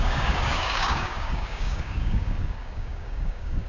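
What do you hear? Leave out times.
Wind rushing over the microphone of a moving motorcycle, over a steady low rumble of engine and road noise.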